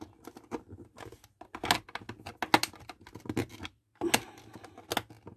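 A screwdriver tightening screws into the plastic housing of an old Philips hand mixer, with irregular clicks, scrapes and knocks from the screwdriver tip and the housing being handled. The sound breaks off briefly about four seconds in.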